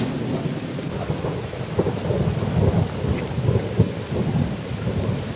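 Rainstorm: rain coming down with a continuous low rumble and no break.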